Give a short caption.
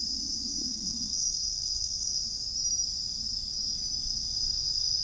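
A chorus of autumn crickets, bell crickets (suzumushi) among them, singing steadily in several overlapping high pitches, with a faint low rumble beneath.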